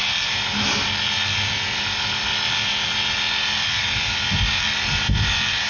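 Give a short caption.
Electric dog grooming clippers running steadily with a motor buzz as they are worked through an Airedale's wiry coat.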